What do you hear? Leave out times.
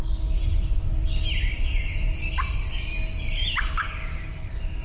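Wild turkey gobbler gobbling again and again, each gobble a quick rattling burst, through the whole stretch.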